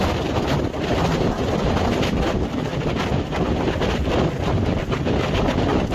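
Hurricane wind buffeting the microphone: a loud, rough rush of noise that swells and dips with the gusts, with a heavy low rumble.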